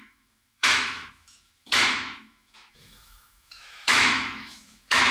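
Sharp snaps from a child's karate techniques as he punches and steps through a kata: four sudden cracks about a second apart, with a longer pause in the middle, each ringing briefly in the small room.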